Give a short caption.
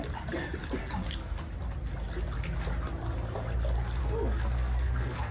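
Swimming-pool water sloshing and lapping as a person jogs in place in it chest-deep, with a low rumble that swells and fades a few times.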